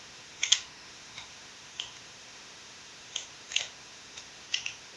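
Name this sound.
clicks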